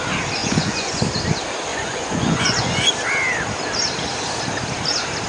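Great stone-curlew calling: a few harsh, arching call notes in the middle, among short high chirps of small birds and a low uneven rumble.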